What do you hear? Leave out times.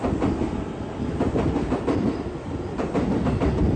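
EF64 electric locomotive hauling a rake of E217-series cars, rolling slowly into the station. There is a steady rumble with wheels clacking irregularly over rail joints and points, and a faint high wheel squeal now and then.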